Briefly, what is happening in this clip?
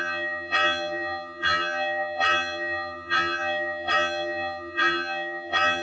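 A single church bell swinging in an open steel bell tower.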